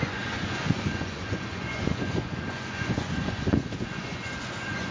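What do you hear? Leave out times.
Freight train's tank cars rolling past steadily, wheels rumbling and clattering on the rails.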